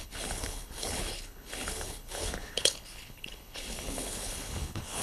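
Small foam roller rolling wet epoxy onto a plywood panel: a faint, sticky rubbing in repeated back-and-forth strokes, with one sharp click a little before the middle.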